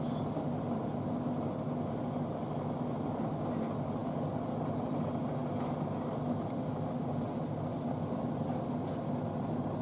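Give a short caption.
Steady low machine hum.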